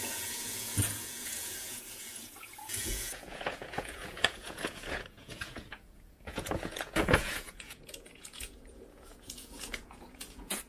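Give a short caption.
Kitchen tap running into a stainless steel sink while strawberries are rinsed under it.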